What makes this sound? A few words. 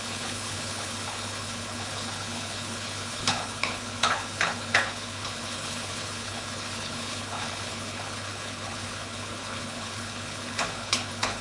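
frying food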